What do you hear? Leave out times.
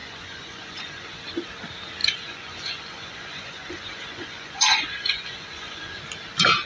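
Close-up eating sounds of a person eating rice by hand: chewing and lip smacks coming as short, scattered sounds.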